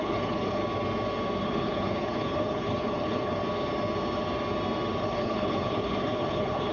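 Goodman propane furnace's draft inducer fan running steadily as the furnace starts up before ignition: an even rush of air with a thin, steady motor whine.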